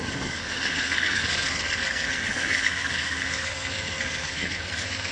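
Amtrak Amfleet passenger coaches rolling past: a steady rumble of wheels on rail with a hissing band above it, a little louder for a couple of seconds about half a second in.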